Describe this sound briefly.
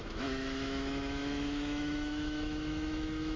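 Rieju MRT 50's two-stroke single-cylinder engine, with its stock exhaust derestricted, running steadily under way as heard from the bike.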